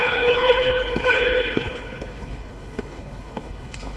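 Sumo referee (gyōji) giving a long, drawn-out call of about a second and a half, held at one pitch, to urge on two wrestlers locked in a stalled grip. A few sharp single clicks follow in the quieter hall.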